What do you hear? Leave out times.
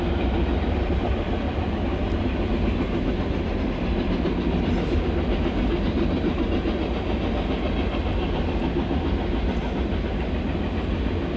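Covered hopper cars of a freight grain train loaded with grain rolling past on the rails.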